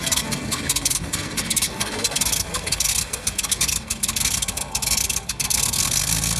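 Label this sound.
car engine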